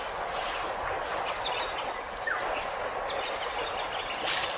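Steady outdoor background hiss with a few faint, short chirps, one of them a brief falling glide about halfway through.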